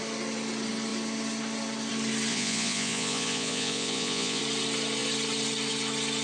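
Flushing machine for hydraulic cylinder tubes running with a steady pump hum, while flushing fluid jets out of the tubes into the tank. The rushing hiss of the spray gets louder about two seconds in.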